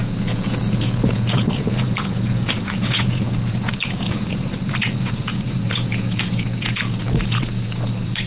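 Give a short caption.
Close-miked mouth sounds of a person eating rice, rendang and squid by hand.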